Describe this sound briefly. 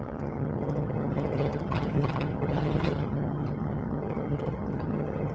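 Road and engine noise inside a moving car's cabin: a steady rumble of tyres and engine.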